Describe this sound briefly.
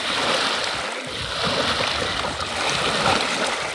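Small wind-driven waves lapping and splashing over the gravel edge of a lake, in a continuous wash.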